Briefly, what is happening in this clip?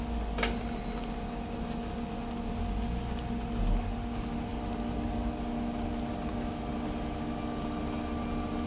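Auxiliary diesel engine of a Van Hool AG300T trolleybus, heard from inside the passenger cabin.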